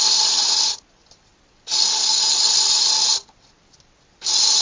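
Drain-cleaning flex shaft machine switched on and off in bursts of one to one and a half seconds, a loud whirring hiss with a steady whine, its spinning cable working inside a clogged sink drain line.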